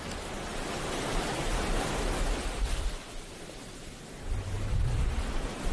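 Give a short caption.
Underwater ocean ambience: a steady rushing hiss with low rumbles.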